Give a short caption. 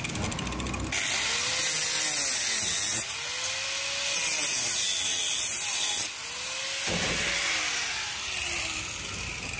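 Angle grinder with a cutting disc cutting through the steel casing of a motorcycle exhaust muffler in several passes, a loud hissing grind each time the disc bites.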